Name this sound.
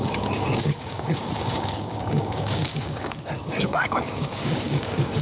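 wild hog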